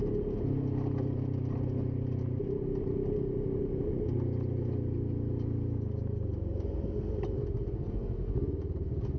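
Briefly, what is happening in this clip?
Polaris RZR XP 1000 UTV engine running while driving, mostly at a steady pitch.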